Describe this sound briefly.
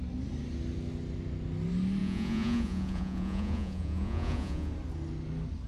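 Formula Offroad buggy's engine revving hard over and over, its pitch rising and falling with each blip of the throttle, as the tyres spin in loose dirt on a steep climb.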